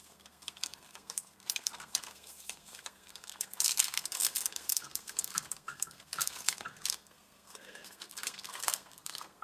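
Plastic comic-book bags crinkling and rustling in irregular spells, with small crackly clicks, as bagged comics are handled and shifted in a wire spinner rack.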